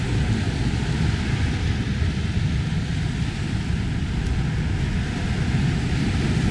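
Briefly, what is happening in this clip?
Small ocean waves breaking and washing up a sandy beach, with a steady wind rumble on the microphone.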